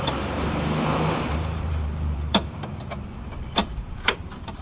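A car passing on the road: its tyre and engine noise swells and fades over about three seconds. A few sharp clicks follow as hands work on hoses and clamps behind the wheel.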